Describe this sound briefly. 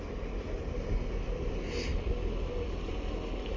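Steady wind buffeting the microphone.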